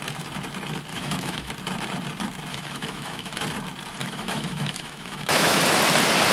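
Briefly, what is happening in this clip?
Rain heard from inside a car.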